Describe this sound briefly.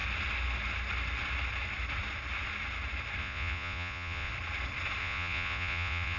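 Riding motorcycle heard from a handlebar-mounted camera: wind rushing over the microphone over a low engine rumble.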